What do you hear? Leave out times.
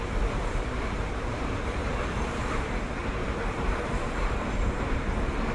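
City road traffic.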